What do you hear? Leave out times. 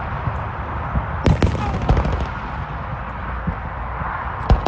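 Display-grade (1.3G) fireworks going off: about a dozen sharp bangs at uneven intervals, some with a brief crackle after them, over steady low background noise.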